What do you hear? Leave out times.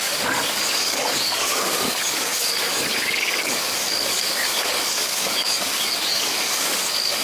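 Lion cub gnawing on the horned skull of an impala: faint, scattered crunches and sharp clicks of teeth on bone and horn.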